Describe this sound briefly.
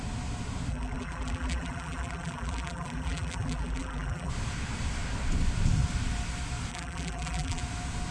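Steady running noise inside a bus driving on a wet road: engine hum and tyre hiss, with a faint steady whine.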